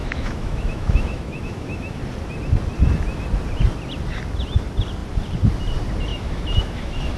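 A small bird calling in quick runs of short, high chirps, several a second, with pauses between runs, over faint outdoor background. Soft footsteps on a gravel road thud now and then beneath it.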